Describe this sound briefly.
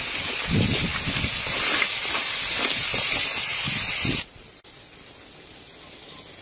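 Whole crabs sizzling loudly as they fry in hot oil in a metal pan, with a spatula scraping and clattering through the shells as they are stirred.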